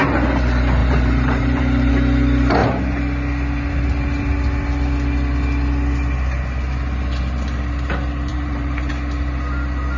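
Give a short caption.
Liebherr A312 wheeled excavator's diesel engine running steadily while the boom and bucket are worked.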